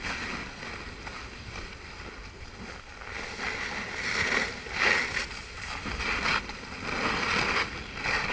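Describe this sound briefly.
Edges hissing and scraping over packed snow while descending a ski run, swelling with each turn.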